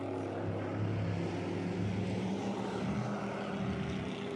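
Several dirt-track race pickup trucks' engines running at speed on the oval: a steady, loud drone of overlapping engines whose pitch drifts slightly as the trucks move around the track.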